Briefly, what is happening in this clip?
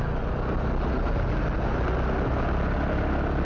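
Loud, steady rush of wind buffeting the microphone on a moving motor scooter, with the scooter's engine and the surrounding traffic running underneath.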